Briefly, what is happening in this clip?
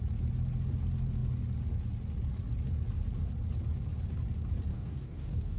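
Inside a car driving in heavy rain: a steady low rumble of engine and tyres on the wet road, with a fainter hiss of rain on the car.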